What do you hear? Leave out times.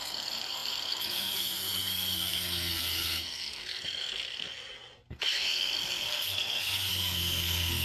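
Cordless angle grinder with a cutoff wheel cutting through metal stock held in a vise: a steady high-pitched whine with the grinding of the wheel in the metal.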